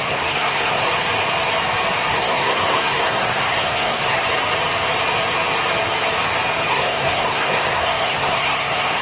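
Northfield 27-inch band saw with a 2 hp variable-pulley drive running steadily, the blade spinning free with no wood being cut.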